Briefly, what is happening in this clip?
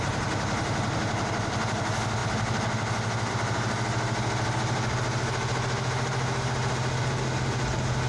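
Praga V3S military truck's air-cooled Tatra six-cylinder diesel running under way, heard from inside the cab.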